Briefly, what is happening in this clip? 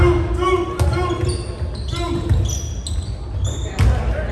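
Basketball dribbled on a hardwood gym floor during play, a run of repeated thuds, with indistinct shouts and voices of players and spectators echoing through the large gym.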